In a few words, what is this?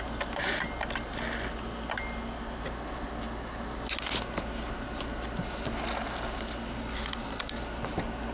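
sewing machine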